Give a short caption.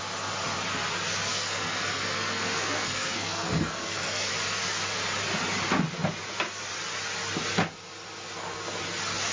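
Numatic tub vacuum cleaner running steadily.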